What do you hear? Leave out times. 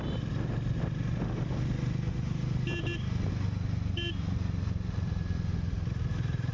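Harley-Davidson X440's 440 cc single-cylinder engine on its stock exhaust, running steadily under way with its note rising and falling slightly with the throttle.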